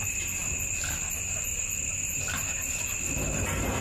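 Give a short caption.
Crickets trilling steadily at night at two high pitches.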